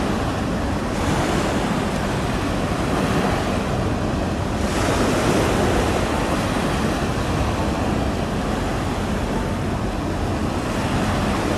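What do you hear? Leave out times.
Steady wind and water noise.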